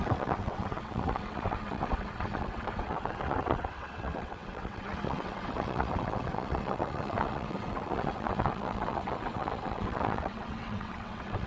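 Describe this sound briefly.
Honda Dio AF68 scooter's air-cooled four-stroke single-cylinder engine running at a steady cruise, its note dropping briefly a few times, with wind rushing over the microphone in gusts.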